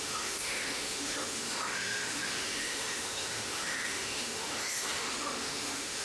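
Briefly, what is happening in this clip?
Onion bhaji batter deep-frying in hot oil in a kadhai: a steady sizzle.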